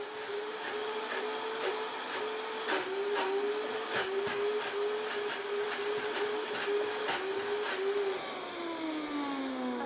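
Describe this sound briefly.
Vitamix blender motor running at high speed through a thick, low-water mix of Irish moss gel and nuts. Its pitch dips again and again as the tamper plunges the mix and the load changes.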